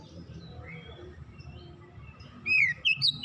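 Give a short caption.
Oriental magpie-robin singing.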